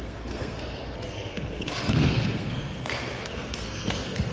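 Badminton rally sounds in a gymnasium: sharp racket hits on shuttlecocks come every half second or so, with a louder thud about two seconds in.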